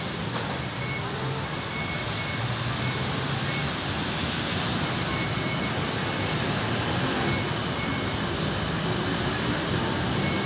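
Steady street traffic noise, with a faint high beep sounding on and off.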